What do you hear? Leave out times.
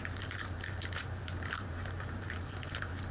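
A foil Pokémon Burning Shadows booster pack wrapper is torn open by hand, crinkling and crackling in a rapid, irregular run of sharp snaps. A steady low hum runs underneath.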